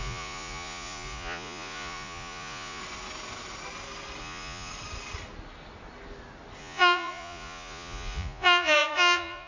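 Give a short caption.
Diesel freight locomotive's horn sounding as the train approaches: one short blast.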